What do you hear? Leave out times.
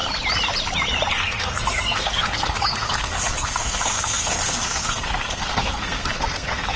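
Water pouring steadily from a thin plastic tube, splashing over fingers and onto a plastic toy backhoe loader.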